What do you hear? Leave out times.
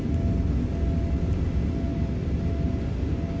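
Jet airliner cabin noise: a steady low rumble of engines and airflow heard inside the cabin, with a faint steady tone above it.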